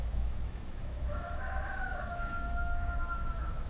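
A faint rooster crowing in the background: one drawn-out call that starts about a second in, lasts about two and a half seconds, and dips slightly in pitch at its end.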